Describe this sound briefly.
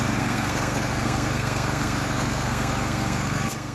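Small single-cylinder gasoline engine of an early Ariens 10000-series walk-behind snowblower running steadily while the machine is driven and steered over gravel with its differential locked.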